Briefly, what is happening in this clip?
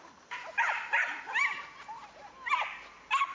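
A dog barking and yipping repeatedly in short bursts, more than a dozen barks over the stretch.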